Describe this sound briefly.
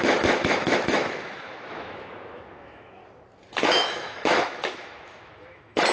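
Gunfire from several shooters at a shooting range: irregular single shots and quick strings of shots.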